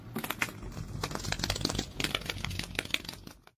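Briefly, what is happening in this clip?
Butterfly wings fluttering: a rapid, irregular stream of dry clicks and crackles over a steady low rumble.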